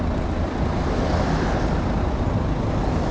berlin: friedelstraße - the city, the country & me: windy night
windy night, small flags of a nearby toyshop fluttering in the wind, someone warming up the motor of his car, taxis, passers by
the city, the country & me: february 1, 2013